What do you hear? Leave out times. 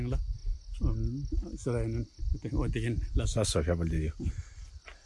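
A man talking in short phrases over a steady high-pitched drone of insects.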